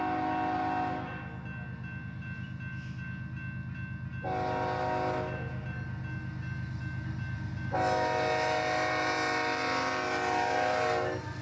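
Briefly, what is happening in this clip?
Grade-crossing warning bell ringing steadily while an approaching BNSF diesel freight locomotive sounds its multi-chime air horn in the crossing pattern: long, long, short, long.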